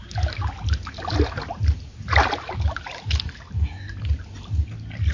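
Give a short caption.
Shallow water sloshing and splashing as two carp are lowered and let go in knee-deep water.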